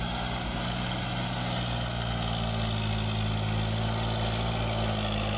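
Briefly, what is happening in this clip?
Massey Ferguson tractor's diesel engine working hard under load as it pulls a loaded trailer out of heavy mud.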